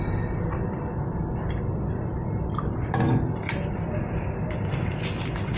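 A wooden spoon working in a pot of broth on the stove, with faint light knocks and one brief louder sound about two and a half seconds in, over a steady low background noise.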